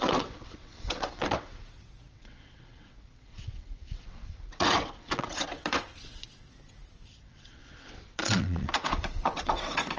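Metal hand tools (pliers, locking pliers, wrenches) clinking and clattering as they are picked up and dropped back among other tools in plastic bins. The clatter comes in several rounds, the longest near the end, with quiet between.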